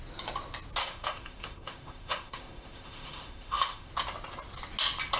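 Irregular light clicks and taps of a battery LED votive candle and its base being handled and fitted into the bottom of a small lantern, with one sharper click shortly before the end.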